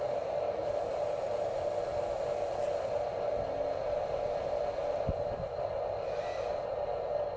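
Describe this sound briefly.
Steady electric whir of the Huina 1593 RC excavator's motors as the boom lowers and the bucket digs into gravel.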